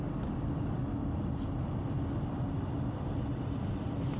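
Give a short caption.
Steady road noise inside a moving car: engine and tyre rumble on a wet highway.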